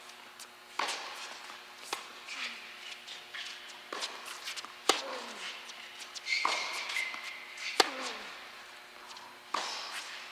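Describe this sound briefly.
A tennis rally on an indoor hard court.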